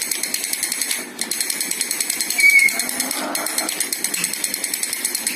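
Toy drumming elephant beating its small drum in a fast, even rattle of about eight taps a second, stopping briefly twice.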